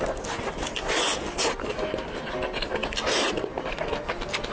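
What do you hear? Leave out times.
Close-up eating sounds of a lettuce wrap filled with braised pork belly being bitten and chewed: crisp lettuce crunching and crackling with wet mouth sounds, and several louder crunches spread through.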